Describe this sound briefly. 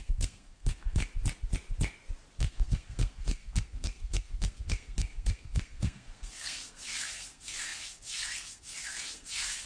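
Fast hand sounds on a close microphone: fingers and palms rubbing and fluttering.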